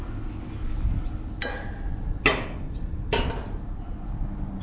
Sound effects > Objects / House appliances
Junkyard Foley and FX Percs (Metal, Clanks, Scrapes, Bangs, Scrap, and Machines) 111
scrape, dumpster, tube, Metal, FX, trash